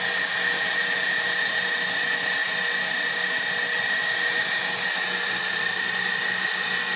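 KitchenAid Professional 5 Plus stand mixer running steadily on high speed, its dough hook kneading bread dough: an even motor whine.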